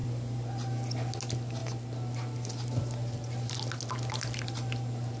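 Toy slime being squeezed and worked in the hand: faint, scattered wet squelches and small clicking pops, a cluster of them around three and a half seconds in.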